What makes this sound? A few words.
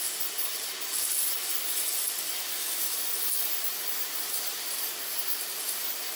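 plasma welder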